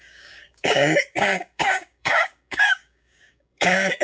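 A woman's coughing fit: a breath in, then a run of about five short coughs roughly half a second apart, a brief pause, and another cough near the end. It is the lingering cough of the reactive airway disease she is recovering from.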